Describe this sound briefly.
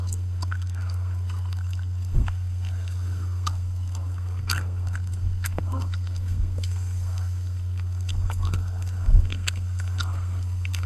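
Chewing gum chewed close to the microphone: irregular wet clicks and smacks, with a few louder low knocks. A steady low hum runs beneath.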